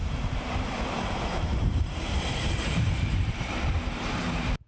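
A diesel coach driving past close by, its engine and tyre noise swelling as it passes, with wind buffeting the microphone. The sound cuts off abruptly near the end.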